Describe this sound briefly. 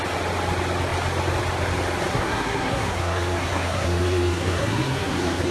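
A yacht's engine running steadily under way, a constant low hum, with the wash of the wake churning behind the stern.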